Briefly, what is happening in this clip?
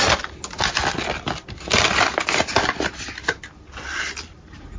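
Paper seed packets being torn open, crinkled and shaken, in irregular bursts of rustling with short pauses between.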